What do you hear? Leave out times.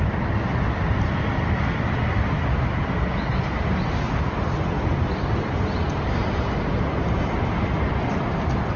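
Steady low outdoor rumble with a few scattered light crunches of steps on dry grass and fallen leaves.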